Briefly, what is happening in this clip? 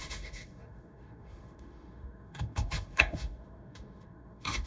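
Kitchen knife chopping onion and green onion on a wooden cutting board.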